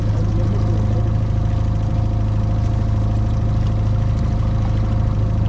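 Fishing boat's outboard motor running at a steady speed: an even, low drone that holds without change.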